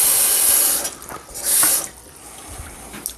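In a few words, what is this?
water tap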